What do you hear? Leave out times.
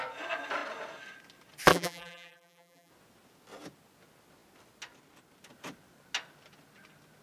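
Pneumatic crown stapler firing staples.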